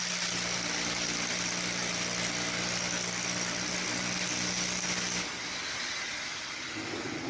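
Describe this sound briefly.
Electric drill boring up into a concrete ceiling.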